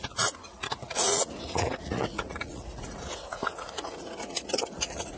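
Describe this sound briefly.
A hard disk drive being dismantled.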